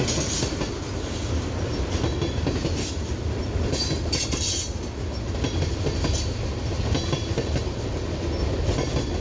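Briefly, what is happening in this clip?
Freight train cars (covered hoppers and tank cars) rolling past at close range: a steady rumble of steel wheels on rail with clicking over the rail joints, and brief high-pitched wheel squeals now and then.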